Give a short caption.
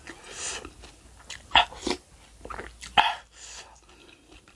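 Close-up eating sounds of a person chewing cow's foot soup with rice: wet chewing and lip smacks with irregular mouth clicks and the odd tap on a plate. A few louder sharp smacks stand out.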